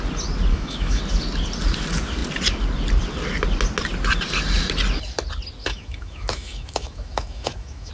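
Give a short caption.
People eating with spoons from plates: scattered light spoon clicks and scrapes with quiet chewing.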